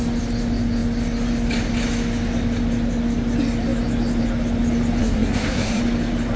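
Alstom Citadis tram heard from the cab: a steady electrical hum at one unchanging pitch over a constant low rumble, with a few faint brief higher sounds.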